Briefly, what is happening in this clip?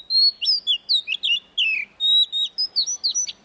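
Oriental magpie-robin singing.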